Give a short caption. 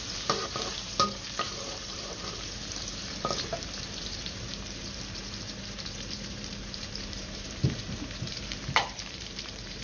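Chopped garlic frying in hot oil in a wok.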